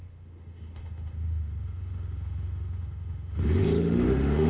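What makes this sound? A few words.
car exhaust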